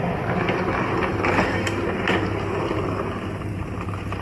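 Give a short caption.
Model tram running along its track: a steady electric motor and gear whirr with sharp clicks as the wheels cross rail joints and points.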